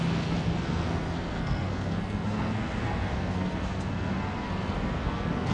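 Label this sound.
engine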